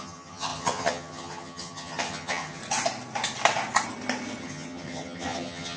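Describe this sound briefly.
A dog eating raw chicken from a stainless steel bowl: chewing and licking.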